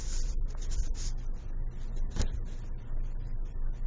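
Two folding AR-15 front backup sights, a Magpul MBUS Pro and a Spikes Tactical micro sight, handled and flipped up in the hands: a brief rubbing sound, a few small clicks, and one sharper click about two and a half seconds in as a sight post snaps up, over a steady low hum.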